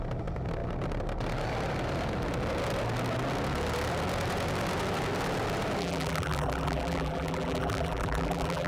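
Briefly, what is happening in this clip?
ATV engine running as its front plow blade pushes and scrapes snow and slush, loud and rough with a heavy rumble.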